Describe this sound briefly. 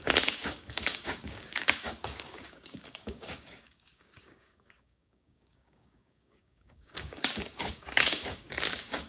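Hands kneading and squeezing a large lump of thick slime.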